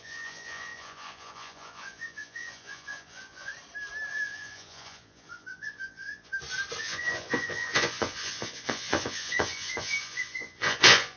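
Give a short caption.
A person whistling a wandering tune while scrubbing.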